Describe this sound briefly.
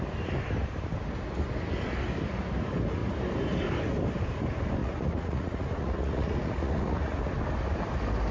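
Wind buffeting the microphone over steady road and traffic noise from moving along a city street, with a few passing vehicles swelling and fading.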